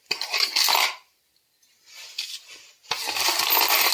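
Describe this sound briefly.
Thin plastic packaging bag crinkling and rustling as a small security camera is unwrapped, along with cardboard packaging being handled. It comes in separate bursts.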